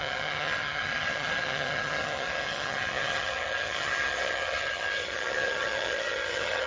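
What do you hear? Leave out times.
Boeing 757 jet engines running loudly on the runway: a steady high-pitched whine over broad engine noise.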